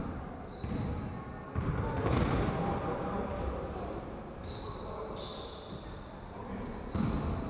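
Basketball game on a wooden gym floor: the ball thudding as it is dribbled, and short high-pitched sneaker squeaks, echoing in the hall.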